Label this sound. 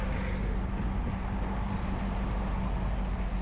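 van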